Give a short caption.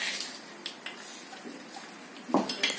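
Spanners and a ratchet clinking and knocking against the metal of a Tata Ace Mega engine's cylinder head as it is being taken apart, in a string of irregular sharp clicks.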